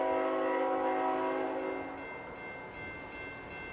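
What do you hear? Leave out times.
Freight locomotive's multi-note air horn sounding a series of long and short blasts for a grade crossing.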